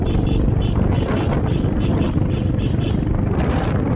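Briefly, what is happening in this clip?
Royal Enfield Bullet single-cylinder motorcycle running at road speed, with heavy wind rushing over the microphone.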